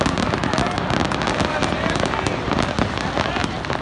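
Many fireworks going off at once at different distances: a dense, unbroken string of overlapping pops and bangs.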